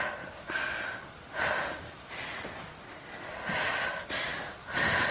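A woman's hard breathing from exercise, short sharp breaths about once a second, close to a clip-on microphone.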